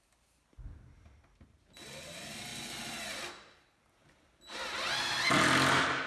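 Cordless DeWalt impact driver driving screws through plywood into a plywood upright: two runs, one lasting about a second and a half from about two seconds in, then a louder one near the end, the motor pitch rising as it spins up each time.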